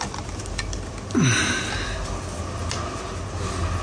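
Nylon paracord handled by hand on a weaving jig: light scattered clicks and rustles as the strands are moved and pulled through, with one short breathy sound about a third of the way in, over a low steady hum.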